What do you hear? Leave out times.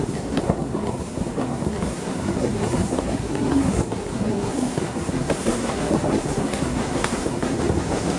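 Heritage steam train's carriages running along the line, heard from an open carriage window: a steady rumble of the wheels on the track with irregular clickety-clack over the rail joints.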